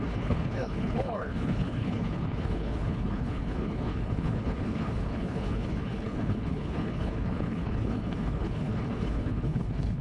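Steady road and engine noise of a car driving on a wet highway, heard inside the cabin, with faint steady tones running through it. A short gliding, voice-like sound rises and falls about half a second in.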